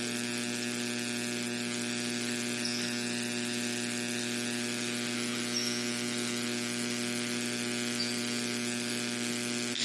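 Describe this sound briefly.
Steady electrical hum with a buzzy stack of overtones.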